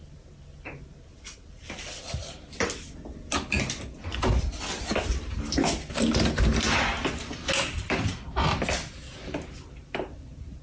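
A door being unlatched and opened: a run of clicks and knocks over several seconds, the loudest a thump about six and a half seconds in.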